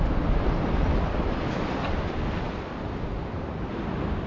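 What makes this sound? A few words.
waves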